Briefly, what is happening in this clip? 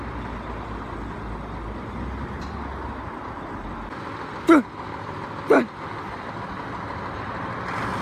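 A motor vehicle engine running.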